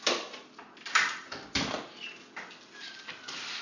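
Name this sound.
plastic bag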